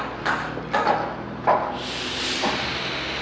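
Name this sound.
hammer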